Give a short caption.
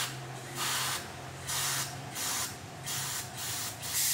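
Short blasts of compressed air from an air hose, blown through a car's in-tank fuel pump and filter assembly to clean it: a string of separate hissing puffs.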